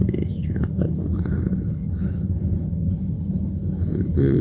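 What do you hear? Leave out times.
A steady low rumbling hum.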